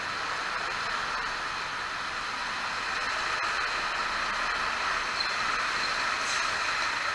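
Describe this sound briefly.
Motor scooter running slowly through flooded traffic: steady engine and road noise throughout.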